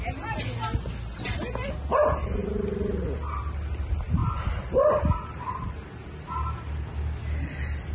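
A dog barking twice, short single barks about two and five seconds in, with softer voice-like sounds in between.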